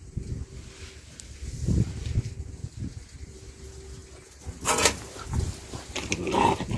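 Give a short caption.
Puppies play-growling and grunting as they wrestle, in irregular low bursts.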